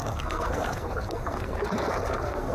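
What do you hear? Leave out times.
Kayak being paddled: scattered small splashes of the paddle blades in the water over a steady low wind rumble on the microphone.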